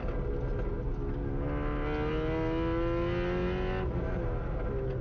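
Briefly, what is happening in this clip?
Car engine heard from inside the cabin while lapping a circuit, its note rising under acceleration and dropping repeatedly at each lift or gear change.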